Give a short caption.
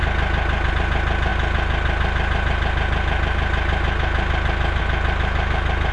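Tractor-style engine running steadily with an even pulse.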